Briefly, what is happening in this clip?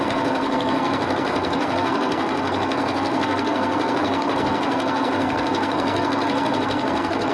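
Janome sewing machine free-motion stitching over handwritten lettering. After a few faint clicks.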